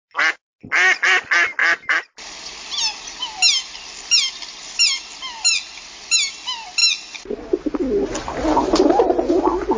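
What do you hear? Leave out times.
A sequence of animal calls.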